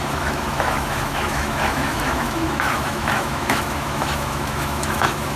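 Refried beans with onion frying in lard in a pan, sizzling while a spatula stirs and scrapes them, with small sharp pops now and then, the loudest about five seconds in.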